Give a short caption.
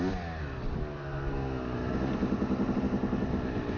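Yamaha YZ250 two-stroke dirt bike engine under way at road speed, its pitch rising and falling as the throttle and gears change.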